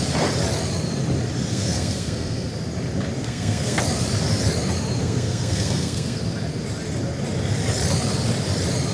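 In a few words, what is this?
RC car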